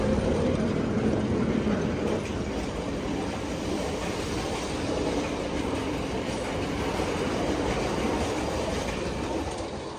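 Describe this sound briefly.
Train running past with rail rumble and clatter.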